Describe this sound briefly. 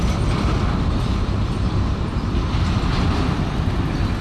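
Heavy road traffic passing close by: a diesel truck hauling a flatbed trailer of steel beams rolls past, its engine and tyres making a loud, steady low rumble.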